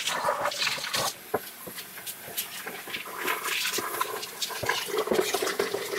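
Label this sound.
running water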